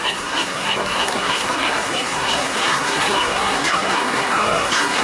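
Many birds calling: quick, high, rising-and-falling chirps about five a second for the first half, then lower, longer calls with a few sharp cries, over a steady rushing noise.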